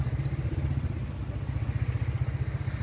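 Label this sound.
engine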